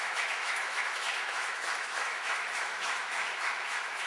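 Audience applauding steadily: dense clapping from a full hall.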